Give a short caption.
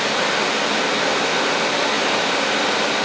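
Steady, even background hiss with no distinct events in it.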